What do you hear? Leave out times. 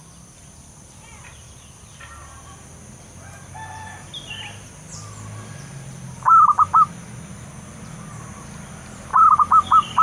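Zebra dove singing.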